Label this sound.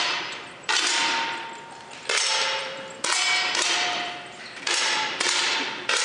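air rifle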